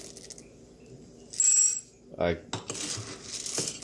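Whole coffee beans scooped with a metal scoop from a stainless steel canister and tipped into a small ceramic ramekin, rattling and clattering. There is a sharp ringing clink about halfway through, with a low steady hum underneath.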